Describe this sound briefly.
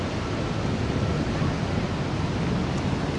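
Steady rushing street noise of city traffic, with no clear single source.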